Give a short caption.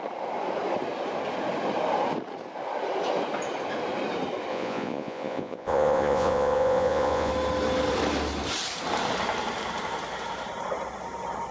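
Freight train of open box wagons rolling past close by, a steady rush of wheels on the rails.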